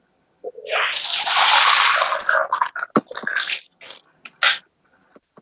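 Water poured from one glass into another, heard over a video call, followed by a few short knocks and clicks of the glasses.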